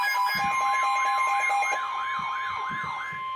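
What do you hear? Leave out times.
NOAA weather alert radios sounding for an incoming flood warning.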